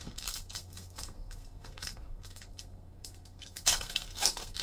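Trading cards being flipped and slid against one another in the hands, with crinkling of their plastic wrapping; a quicker, louder run of card swishes about four seconds in.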